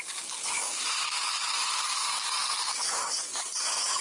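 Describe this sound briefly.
Water spraying from a garden hose spray nozzle into a plastic ice chest, splashing onto ice and meat as it fills with water for a salt-and-sugar brine.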